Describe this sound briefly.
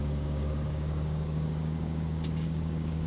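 A car being driven: a steady engine hum and road noise, with a few short clicks or knocks.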